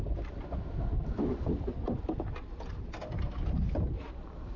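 Wind rumbling on the microphone, with scattered sharp clicks and knocks of handling as the rod and camera are moved.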